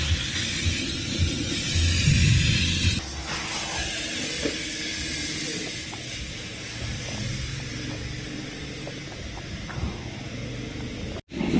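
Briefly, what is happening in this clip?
Pressure-washer jet spraying a truck's tyre and plastic wheel-well liner: a steady hiss of water with spatter.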